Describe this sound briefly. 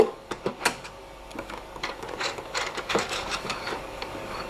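Clicks, knocks and rubbing of hands on the build plate and its locking screw of a Creality LD-001 resin 3D printer, tightened after homing to level the plate.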